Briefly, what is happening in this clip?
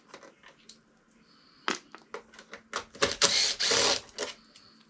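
Tool and part handling on a motorcycle.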